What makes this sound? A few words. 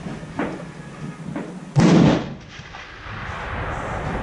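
rifle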